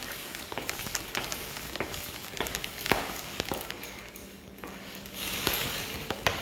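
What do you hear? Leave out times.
Footsteps on a hardwood floor: irregular soft knocks and clicks as someone walks through the rooms.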